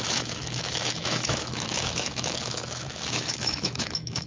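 Bubble wrap and plastic packaging crinkling and rustling as a hand rummages through a box, with a continuous run of small irregular crackles.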